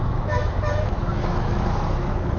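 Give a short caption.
Honda Hornet 160R motorcycle riding through road traffic, its engine and the wind making a steady rumble.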